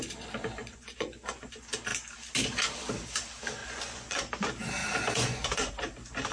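Light, irregular metal clicks and scrapes of a screwdriver working on an oil burner's air adjustment.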